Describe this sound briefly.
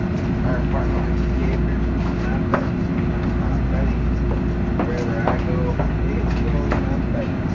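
Inside the front car of a Toronto subway train (TTC H6 car), running out of a station and into the tunnel.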